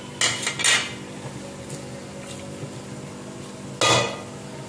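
Metal spoon knocking and scraping against a metal cooking pot while stirring aloo gobhi: two light clanks near the start, then two louder clanks near the end, each ringing briefly.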